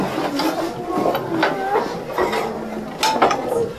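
Rustling and crinkling of gift packages being handled in a cloth sack, a string of small clicks and crackles, the sharpest a little after three seconds in, with soft voices underneath.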